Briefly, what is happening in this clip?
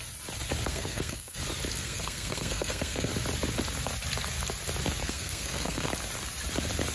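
Steady rain falling on trees and bare, wet earth, with many sharp ticks of single drops landing close by.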